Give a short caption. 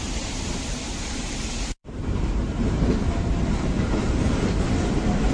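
A steady rushing noise.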